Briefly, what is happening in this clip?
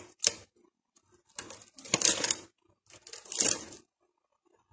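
Aluminium foil crinkling and a utensil scraping as glazed meat is turned in a foil-lined oven tray.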